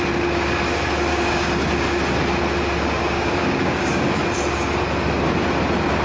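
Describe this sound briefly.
A GE P32AC-DM diesel locomotive's engine drones under power as its train pulls out, while locomotive-hauled coaches roll along the adjacent track.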